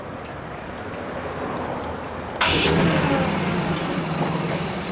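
A motor vehicle engine comes in abruptly with a loud burst about two seconds in, then runs on as a steady hum. Before that, only a faint low hum.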